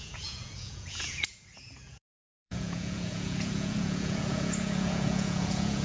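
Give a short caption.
Short, high-pitched chirping calls and falling squeals among the trees, over a low steady hum.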